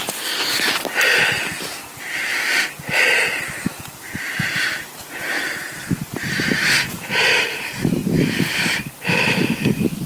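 Heavy breathing of a person walking uphill, about one breath a second, with footsteps crunching on dry leaf litter and twigs.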